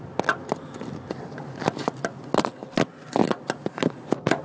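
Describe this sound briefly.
Handling noise on a phone's microphone.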